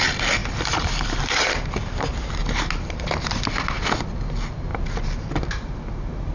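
Mahle paper piston-ring envelope being opened and unfolded by hand: crinkling and tearing paper in quick short rustles, loudest about one and a half seconds in. The rustling fades to faint handling for the last few seconds as the ring is taken out.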